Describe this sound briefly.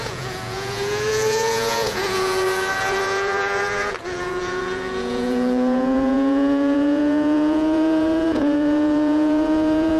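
2019 Kawasaki ZX-6R inline-four on a Scorpion Serket Titan slip-on exhaust, accelerating hard through the gears. The engine note climbs and drops back at each of several upshifts.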